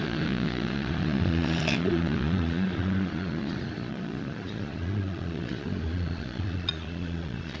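A metal spoon stirring thin glutinous-rice-flour batter in a ceramic bowl, soft and wet, over a steady low rumble; a light click about two seconds in.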